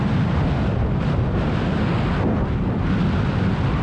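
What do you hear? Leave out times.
Freefall wind rushing loudly and steadily over a skydiver's camera mic.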